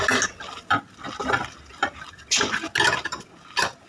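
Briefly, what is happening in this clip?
Small metal whisk beating against the side of a plastic bowl.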